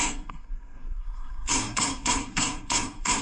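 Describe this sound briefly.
Airsoft gun firing two quick strings of shots, about seven each.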